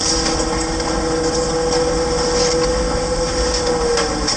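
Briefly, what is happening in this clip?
EasyMile driverless electric shuttle heard from inside the cabin.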